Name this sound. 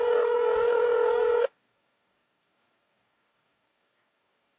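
telephone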